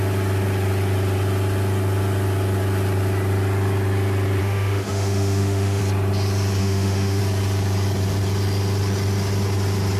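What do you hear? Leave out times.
Boat engine running steadily at a constant pitch while under way.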